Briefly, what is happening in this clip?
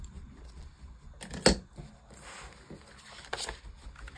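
Light desk-top handling.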